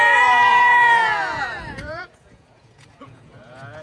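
One person's long, high-pitched yell, held for about two seconds, rising and then falling away before it cuts off; then near silence with a few faint clicks.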